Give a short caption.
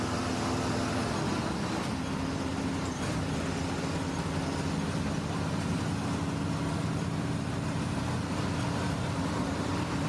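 Intercity bus engine running steadily at speed, heard from inside the driver's cab. The bus horn sounds two long blasts, a steady chord of several tones.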